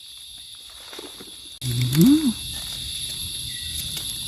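Insects in the forest droning steadily in two high-pitched bands, starting suddenly about one and a half seconds in. The drone opens with a short, low hum that rises and falls, like a man's voice, and a few faint clicks follow.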